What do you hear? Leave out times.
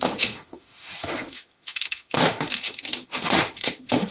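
Plastic magnetic building tiles clacking and snapping together as they are joined by hand: irregular sharp clicks.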